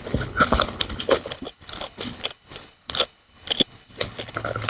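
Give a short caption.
Screwdriver turning the screw of a worm-drive hose clamp on a garden hose end: runs of small clicks and scrapes mixed with suede work gloves rubbing on the hose.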